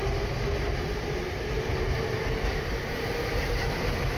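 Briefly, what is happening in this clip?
Rinkai Line 70-000 series electric commuter train accelerating: its traction motors give a whine that rises slowly in pitch over the rumble of wheels on track.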